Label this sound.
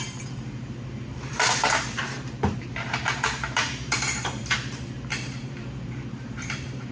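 hand tools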